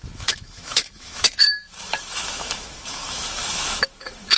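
Hammer striking a steel rod set in a concrete anchor sleeve: sharp metal clinks with a short ringing tone, about two a second at first, then a pause and a few quicker strikes near the end.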